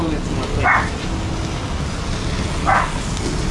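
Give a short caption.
A dog barking.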